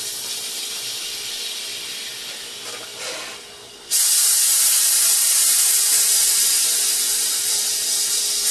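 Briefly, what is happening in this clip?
Compressed air hissing out of the fill line's bleed valve as it is slowly bled down from about 4500 PSI after a tank fill.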